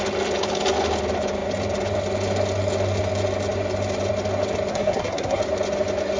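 Bench drill press motor running steadily, a 6 mm bit drilling a copper terminal strip clamped in a drill-press vise.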